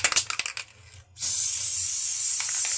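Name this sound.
aerosol spray can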